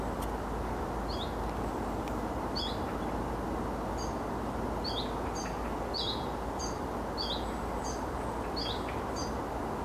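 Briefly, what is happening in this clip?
Willow warbler calls.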